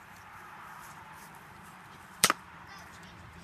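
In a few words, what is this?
shot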